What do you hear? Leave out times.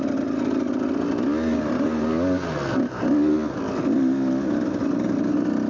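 Dirt bike engine running as the bike is ridden along a rough trail, its pitch rising and falling with the throttle.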